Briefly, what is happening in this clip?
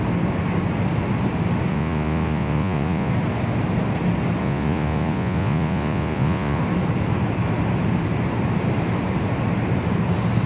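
Steady machinery noise of a car factory's paint-shop conveyor line: an even rush over a low hum.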